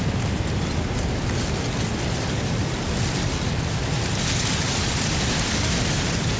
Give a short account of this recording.
This is the sound of the wind passing through rushes on top of St. Ninian's Isle. I was there walking with my friends Lisa and Kait, when I espied a big clump of rushes and instantly wanted to hear what it sounded like up close. I rushed over and buried my Naiant X-X omni-directionals deep into the leaves, then sat back and listened with my own ears to the lovely textures of those plants being stirred by the wind. It's hard to record the wind directly, but I like how you can hear it indirectly here, in the shuffle and abrading of thick green leaves moving together under its force. I love how the gusts - the swell and decay of the wind - are also somehow evident here in the way it is teasing the rushes. You can also hear in the recording some small drifts of conversation - more a sound than individual words - from Kait and Lisa, who were sat further up the hill from me, waiting for me. It was a beautiful Sunday evening, and there were sheep all around us.